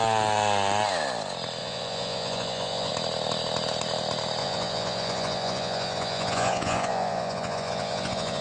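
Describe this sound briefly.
Two-stroke chainsaw ripping lengthwise through a melinjo log at full throttle.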